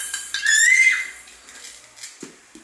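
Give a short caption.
Hollow plastic toy fruit pieces clicking and clattering as they are handled and knocked on a tiled floor, with a few short high-pitched calls.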